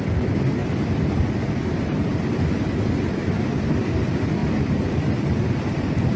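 Muddy floodwater of a river in spate rushing past: a steady, deep rushing noise with no let-up.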